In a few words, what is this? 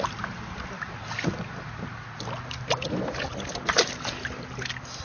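water splashing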